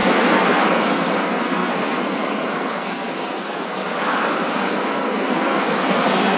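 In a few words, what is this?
ocean waves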